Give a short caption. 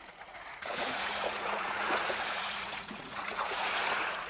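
Wet mud and shallow water splashing and sloshing as hands dig and scoop through a mudflat.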